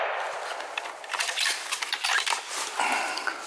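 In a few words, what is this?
rifle shot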